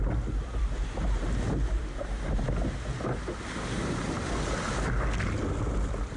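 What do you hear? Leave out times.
Small surf breaking and washing around the bow of a sit-on-top kayak, with heavy wind rumble on the microphone.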